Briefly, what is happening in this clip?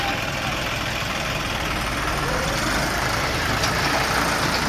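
John Deere 5210 GearPro tractor's three-cylinder diesel engine running steadily under load as the tractor pushes soil with its front dozer blade, the engine note shifting in pitch now and then.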